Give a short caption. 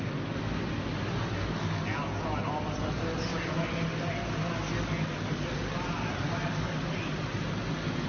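A field of racing karts lapping together: a steady, mixed drone of many small kart engines inside an indoor arena, with crowd voices underneath.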